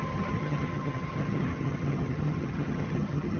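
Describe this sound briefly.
Motorboat engine running steadily at towing speed, heard from on board, mixed with wind buffeting the microphone and rushing water.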